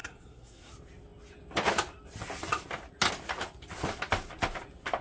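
Disposable aluminium foil pan crinkling and popping as damp fabric is laid into it and pressed flat by hand. It is a string of crackly rustles and sharp clicks that starts about two seconds in.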